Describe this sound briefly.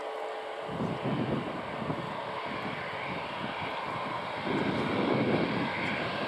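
Airbus A320-family jet taxiing, its engines running at low thrust with a steady jet whine.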